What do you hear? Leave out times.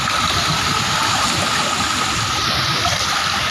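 Steady rush of running water, with water spilling over the rim of a large metal cauldron-shaped tub into a pool.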